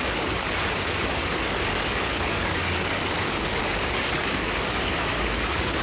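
Small bubbler fountains in a pond splashing steadily: an even hiss of water falling back onto the surface.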